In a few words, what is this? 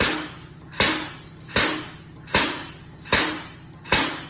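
oil pump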